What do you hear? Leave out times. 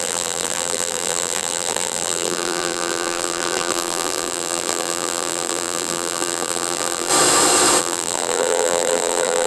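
CNC-converted 9x20 benchtop metal lathe running its program: the spindle turns steadily while the axis motors drive the tool through its moves.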